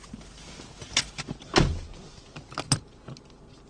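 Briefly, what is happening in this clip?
Handling noise of someone filming: scattered clicks and knocks over a faint steady background.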